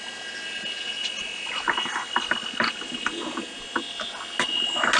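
Irregular clicking of keys being typed on a computer keyboard, a few strokes a second, starting about two seconds in and louder near the end, over a steady faint high whine.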